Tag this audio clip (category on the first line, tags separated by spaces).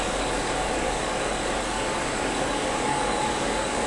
Soundscapes > Indoors
pumping engine Industry factory machinary field-recording pumps background machine station